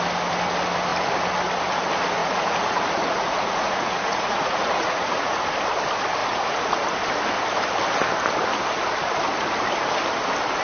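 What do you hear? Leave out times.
Steady rush of a shallow, fast-flowing river running over its rippled bed.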